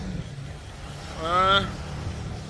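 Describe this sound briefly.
Steady low rumble of passing car traffic on a busy city road.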